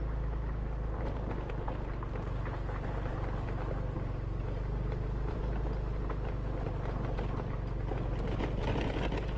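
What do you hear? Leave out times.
Motorcycle engine running at a steady pace while riding a rough dirt trail.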